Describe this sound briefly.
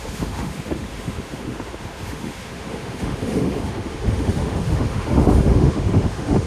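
Strong wind buffeting the microphone in gusts, over the wash of choppy, whitecapped bay water.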